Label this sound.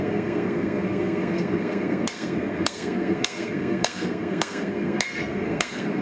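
hammer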